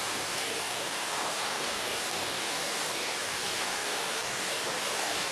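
Trevi Fountain's cascading water rushing, a steady even wash of noise.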